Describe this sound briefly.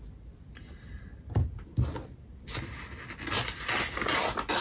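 Paper being handled on a cutting mat, with a few sharp knocks from a metal ruler.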